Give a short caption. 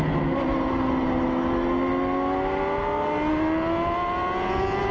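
Onboard sound of a single-seater racing car's engine at race pace, its pitch climbing through the gears with sharp breaks at each upshift.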